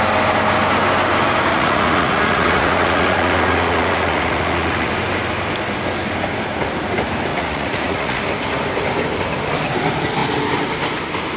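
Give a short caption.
Class 43 HST diesel power car passing close by.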